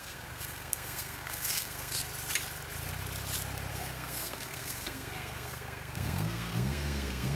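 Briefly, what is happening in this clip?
Toyota 4x4 pickup's engine revved up and down again and again under load as it tries to climb a steep muddy step. The revving comes in two long spells with quieter running in between.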